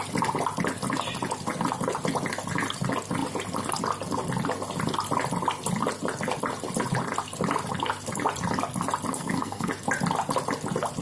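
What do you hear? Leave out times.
Aquarium bubbler: air bubbling up through the tank water with a steady, continuous gurgle of many small pops.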